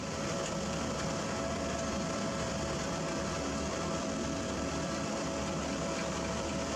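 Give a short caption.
Heavy diesel paving machinery, an asphalt paver working with a dump truck tipping into it, running steadily.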